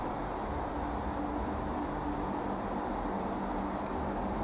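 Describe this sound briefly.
Steady, even background hiss between recited phrases.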